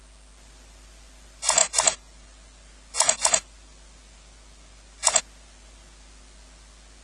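Computer mouse button clicks: two quick double-clicks about a second and a half apart, then a single click past four and a half seconds in, over a faint steady hum.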